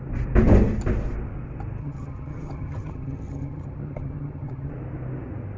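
Wire whisk beating batter in a ceramic bowl, with small scattered clicks of the wires against the bowl, over a steady low engine hum of road traffic. A louder noisy burst comes just under a second in.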